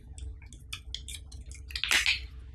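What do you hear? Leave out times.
Close handling of a smartphone's boxed accessories: a cable and earphones in plastic wrapping are unwrapped and turned in the hands. Short, irregular rustles, crinkles and small clicks come one after another.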